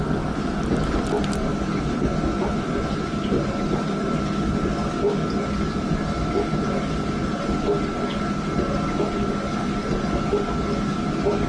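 A steady hum with a faint high whine, over which a serving spoon makes a few soft clicks and squelches as it scoops a cheesy baked potato dish from a glass baking dish.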